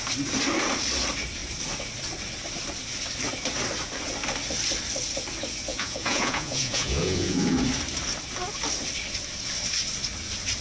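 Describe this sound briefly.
Chickens clucking now and then, over a steady high-pitched hiss.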